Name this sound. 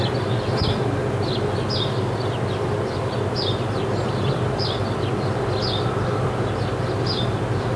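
chirping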